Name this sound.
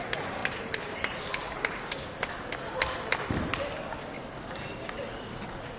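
table tennis ball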